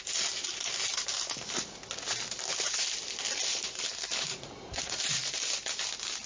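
Clear plastic packets of diamond-painting drills crinkling as they are handled and squeezed between fingers, in irregular crackles with a short lull just past halfway.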